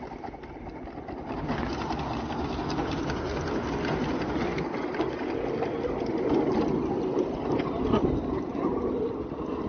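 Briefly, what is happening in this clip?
Miniature railway train passing close by.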